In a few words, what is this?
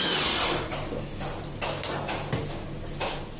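food chopper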